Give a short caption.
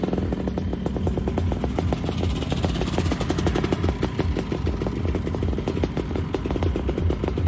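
Motor scooter engines running close by as scooters ride slowly past, the engine note rising and falling with the throttle.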